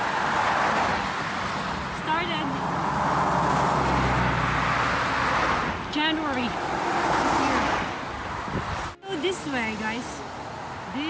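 Cars passing by on a busy road one after another, three swells of tyre and engine noise about three seconds apart, the middle one with a deeper engine rumble. After a brief cut near the end, quieter traffic sound.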